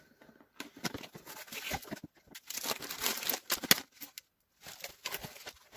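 Cardboard box and plastic packaging of a diamond painting kit being handled and unpacked: irregular rustling and crinkling as the rolled canvas, the plastic-wrapped drill packets and a small tool pouch are pulled out and set down, with a short pause a little past the middle.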